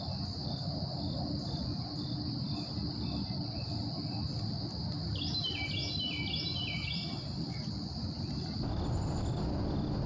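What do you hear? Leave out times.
A steady high-pitched insect chorus chirring in the woods.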